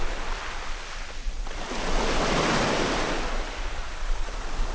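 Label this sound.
sea waves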